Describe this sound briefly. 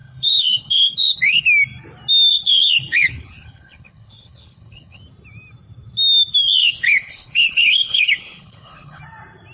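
Oriental magpie-robin singing.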